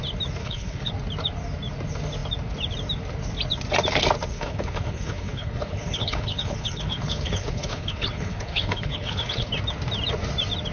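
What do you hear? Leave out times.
A group of newly hatched chicks peeping, a continuous chorus of short, high peeps over a steady low rumble.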